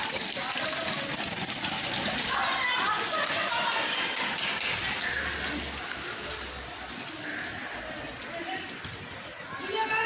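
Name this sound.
voices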